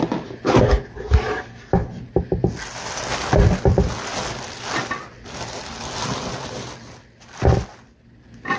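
Plastic cling film crinkling as hands pull it open, with a few sharp knocks and taps of handling mixed in, the loudest about three and a half seconds in.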